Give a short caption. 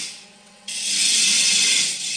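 Wood lathe spinning a walnut blank.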